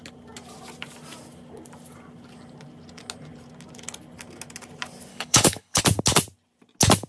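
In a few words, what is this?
multi-tool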